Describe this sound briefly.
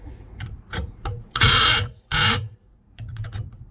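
Hammer blows and taps on a thin metal sheet clamped in a steel bench vise.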